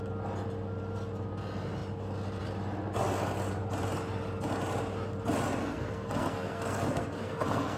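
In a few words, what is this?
excavator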